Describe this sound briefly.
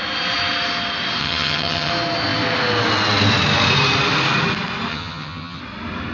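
Cessna 525 CitationJet's twin turbofan engines on landing approach.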